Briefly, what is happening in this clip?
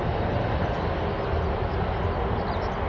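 Boeing 737-500's CFM56-3 jet engines running at taxi power as the airliner moves away, a loud, steady rush of engine noise.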